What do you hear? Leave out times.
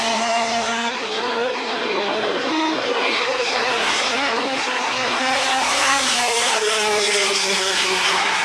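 1970s Formula One car engines running at racing speed, the high engine note falling and rising with the gear changes.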